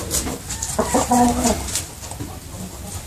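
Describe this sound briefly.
Domestic fowl clucking.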